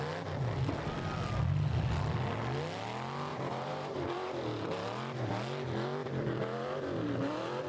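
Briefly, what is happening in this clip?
Several demolition derby cars' V8 engines running unmuffled through exhaust pipes up through the hoods, revving up and down over and over as the cars manoeuvre and charge.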